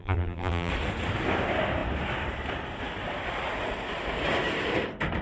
Door opening
The sound of me slowing opening an old rusted shed door.
I down pitched it to make it sound more weighted.
This sound, like everything I upload here,
door, entering, free, heavy, old, open, opening, opening-door, pull, push, pushing, rusted, shed, slow